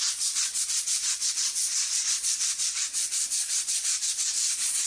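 Small hand scrub brush scrubbing a rough, wet plastered wall to strip off green algae and black mould, in quick, even back-and-forth strokes, about five or six a second.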